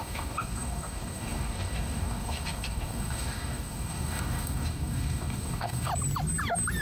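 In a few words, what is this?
puppy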